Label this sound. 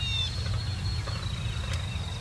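songbird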